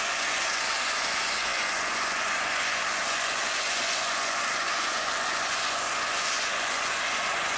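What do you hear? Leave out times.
Eurocopter AS365 Dauphin helicopter's turbine engines running on the ground with the rotor turning, giving a high steady whine over a loud rushing noise.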